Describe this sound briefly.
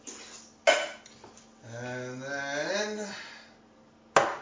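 Kitchen utensils clattering on a worktop.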